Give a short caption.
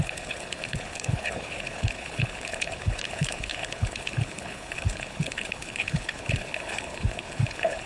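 Muffled underwater sound picked up by a camera held under water.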